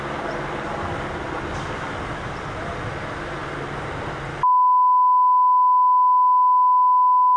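A steady 1 kHz reference tone (test-tone beep) that comes with colour bars, cutting in abruptly about four and a half seconds in and holding one pitch. Before it there is a steady outdoor background hiss with a low hum.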